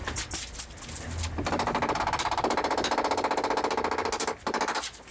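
A fast mechanical rattle, loud for about three seconds, with a second short burst near the end.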